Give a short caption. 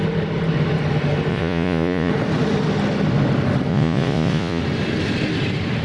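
A train running through the station, with loud wheel-and-rail noise.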